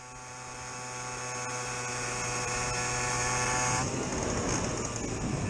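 Suzuki PV moped's 50cc two-stroke single-cylinder engine running at a steady pace while riding, fading in at the start. About four seconds in, the steady engine note breaks up into a rough, noisy rumble.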